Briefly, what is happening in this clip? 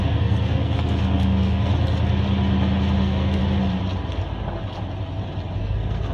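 Chevy K10 pickup's engine running at low speed as the truck crawls off-road over rough ground.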